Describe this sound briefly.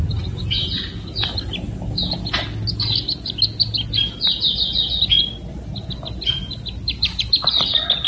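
Kingfisher nestlings begging for food.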